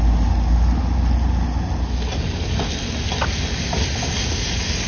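Food sizzling in a pan on a grill grate over a campfire, with a few faint pops. It comes in suddenly about two seconds in, after a low steady rumble.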